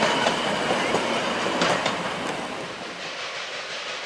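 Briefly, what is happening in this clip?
Narrow-gauge steam train rolling past close by: wooden carriages' wheels clicking steadily over the rails.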